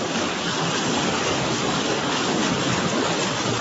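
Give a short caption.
A steady rushing noise that swells and eases slowly, with no distinct tones in it.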